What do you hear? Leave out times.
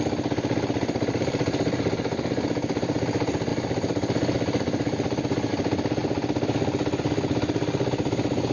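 A jukung outrigger boat's engine running loud and steady while the boat is underway.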